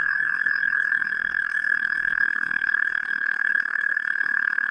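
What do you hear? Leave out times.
A male American toad's mating trill.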